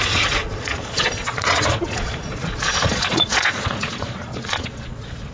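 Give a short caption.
Metallic clinking and clatter of the last wheel nut and wrench as the rear road wheel is taken off the hub.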